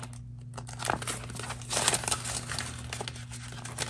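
Crinkling of a clear plastic binder envelope and paper bills as a five-dollar bill is slipped into a cash binder pocket, in uneven bursts loudest about two seconds in. A steady low hum runs underneath.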